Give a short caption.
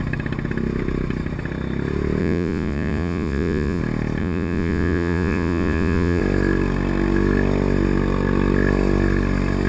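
The small Villiers 9E two-stroke single-cylinder engine of a Pengor Penguin amphibious ATV running while the machine moves through the water.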